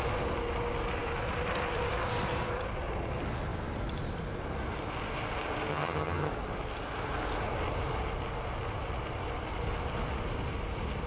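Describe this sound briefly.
Wind rushing over the microphone of a Super73 Mojave electric bike on the move, with the thin whine of its electric motor slowly rising and falling in pitch.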